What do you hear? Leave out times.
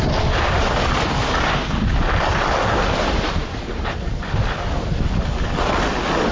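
Wind buffeting a skier's action-camera microphone, with the rasp of skis carving and scraping over groomed snow, swelling and fading with each turn.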